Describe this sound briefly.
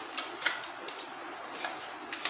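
Irregular clicks and crinkles of an aluminium foil takeaway tray and its paper lining being handled as food is taken out of it.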